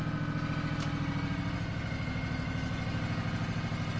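Honda 16.5 hp twin-cylinder engine on a Craftsman DLT3000 lawn tractor running steadily on choke, moments after a restart, with an even firing rhythm.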